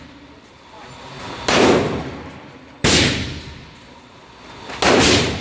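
Three gunshots on a shooting range, each a sharp crack followed by a long echoing decay, the shots about one and a half to two seconds apart.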